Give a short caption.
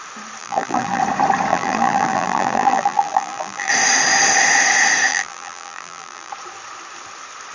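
A scuba diver breathing underwater through a regulator.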